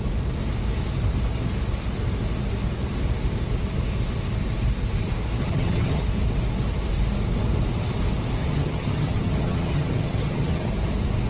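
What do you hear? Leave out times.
Steady in-cabin road noise of a car driving on a rain-soaked highway in heavy rain: a deep rumble of tyres and engine under a hiss of rain and spray.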